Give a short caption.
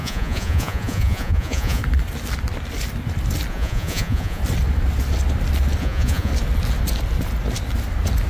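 Footsteps of a person walking along a footpath, a run of irregular light steps over a low rumble.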